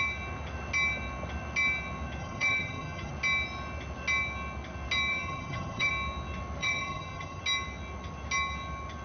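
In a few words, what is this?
train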